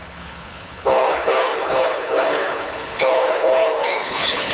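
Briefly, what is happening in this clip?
Amtrak passenger train approaching with a low rumble.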